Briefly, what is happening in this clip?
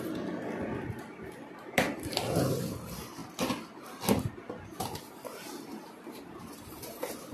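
Cardboard shipping box and its packing being handled and opened: scraping and rubbing of cardboard and plastic wrap, with a few sharp knocks.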